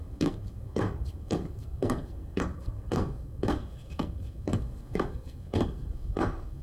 high heels on exterior
footsteps, ground, steps, walking, walks